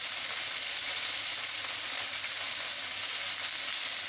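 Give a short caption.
Sausage links frying in a pan: a steady high sizzling hiss with faint crackles throughout.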